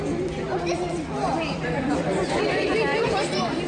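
Many children's voices chattering at once in a large hall with a lively echo, busiest about two-thirds of the way in. A steady low hum runs underneath and stops near the end.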